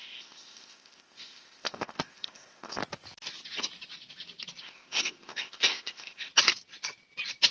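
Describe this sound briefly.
Leaves rustling and crackling as hands handle a leafy mango cutting over a banana-leaf mat.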